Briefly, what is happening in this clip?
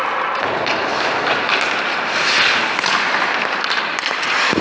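Ice hockey shooting drill: skate blades scraping and stopping on the ice, sticks hitting pucks, and pucks cracking off the goalie's pads, the net frame and the boards.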